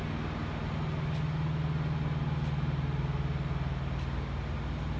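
Semi truck's diesel engine running steadily as the truck drives along: a constant low drone.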